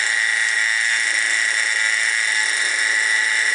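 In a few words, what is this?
nitro engine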